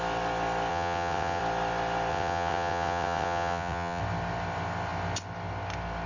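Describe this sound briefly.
Air compressor running steadily with a whirring motor hum while a pickup tire is aired up through an air chuck on its valve stem.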